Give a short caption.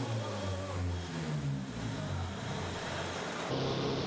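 Honda S2000's four-cylinder engine running on the rollers of a chassis dyno during a tuning run.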